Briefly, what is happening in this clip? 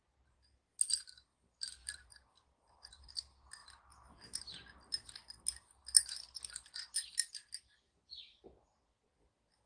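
Lace bobbins clicking and knocking against one another in quick clusters as pairs of threads are crossed and twisted in bobbin lace.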